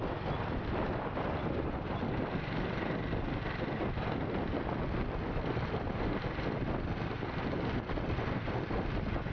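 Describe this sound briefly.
Steady wind rushing over the microphone of a moving vehicle, with road and running noise underneath.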